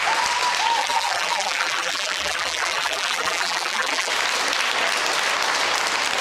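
Spectators applauding steadily, a dense run of hand claps.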